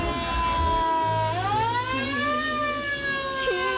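A siren wailing: a steady tone that sweeps up in pitch about one and a half seconds in and then slowly falls away again.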